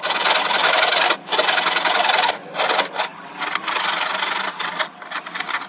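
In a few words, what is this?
wood rasp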